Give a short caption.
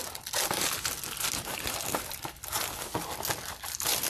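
Plastic shrink wrap being torn and peeled off a Blu-ray case, crinkling.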